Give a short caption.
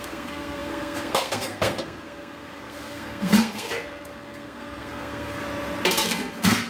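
Steel pots, pans and a ladle clinking and knocking as they are handled on a gas stove, with scattered clatters.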